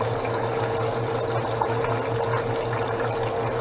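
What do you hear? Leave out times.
Floured chicken pieces deep-frying in hot oil in a stainless steel pan, a steady sizzling and bubbling, with a steady hum underneath.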